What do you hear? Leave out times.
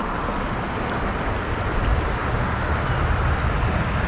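Trout stream water running.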